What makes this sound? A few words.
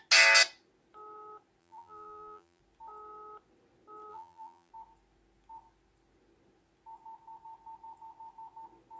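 mobile phone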